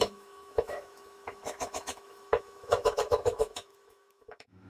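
Fabric scissors snipping through cloth along a marked cutting line. There are quick runs of short snips at the start and again about three seconds in, with single snips between them. The cutting stops near the end.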